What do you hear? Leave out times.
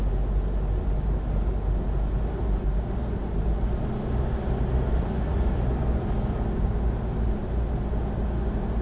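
Off-road 4x4 driving along a dirt and gravel track: steady engine drone and tyre rumble, picked up by a microphone on the bonnet.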